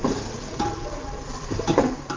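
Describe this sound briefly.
Sliced onions and green chillies sizzling in hot oil in a stainless steel pot while a steel ladle stirs them, knocking and scraping against the pot with brief metallic rings at irregular intervals.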